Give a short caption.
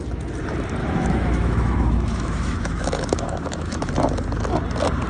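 A flock of sheep grazing right around the microphone: many small crunching and tearing clicks of grass being bitten and hooves shifting on stony ground.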